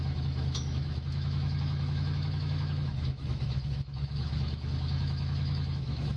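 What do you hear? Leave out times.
Dirt-track race car engine running at low revs, heard from inside the cockpit as a steady low drone.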